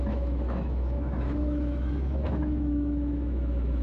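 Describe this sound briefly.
Hitachi excavator's diesel engine running steadily under digging load, with a steady hydraulic whine. A few short clanks of the bucket and boom come as it scoops mud from the ditch.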